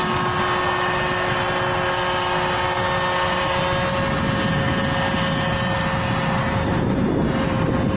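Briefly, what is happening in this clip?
RC model autogyro's motor and propeller droning overhead.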